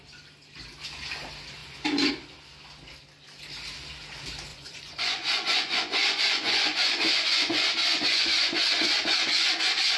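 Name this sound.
scrubbing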